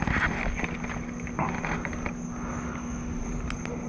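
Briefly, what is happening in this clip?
Steady high-pitched insect drone over a pond, with rustling and a few sharp clicks.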